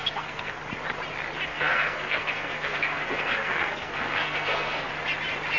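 A flock of flamingos calling: a dense, continuous chatter of many short, overlapping calls.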